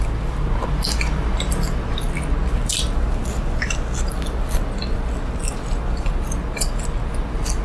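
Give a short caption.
A person chewing pizza, with soft, irregular clicks and small crunches from the mouth.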